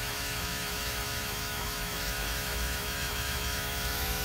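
Corded electric dog-grooming clippers with a #10 blade running steadily with a buzzing hum as they shave matted fur from a dog's throat.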